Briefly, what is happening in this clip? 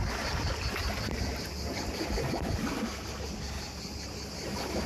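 Seawater washing gently among shoreline rocks, with wind buffeting the microphone in a low rumble.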